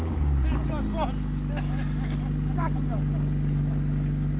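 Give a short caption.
A BMW E36 coupe's engine, just started, revved several times.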